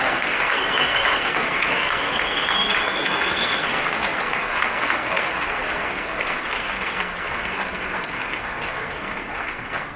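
Audience applauding: dense clapping that slowly fades away toward the end.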